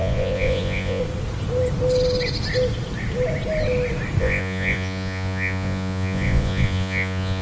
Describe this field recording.
This was recorded in peak summer season at a packed camping site. But it was also recorded during the early hours of the day, when most campers were still asleep. I used the internal XY mics on the Zoom H2N and a wind sock for this one.